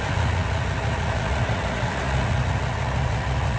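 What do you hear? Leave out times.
Forty-foot charter boat's engine running steadily, a low drone with a faint steady hum above it.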